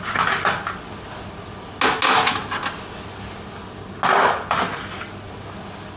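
Three short bursts of clattering and rattling from metal and plastic parts being handled inside a Toyota RAV4's stripped driver's door while the window regulator motor bolts are reached for.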